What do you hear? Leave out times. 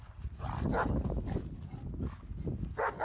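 Dogs barking in quick runs of several barks, with bursts of low rumble in between. The barking comes from a fight between a German shepherd and an American bully.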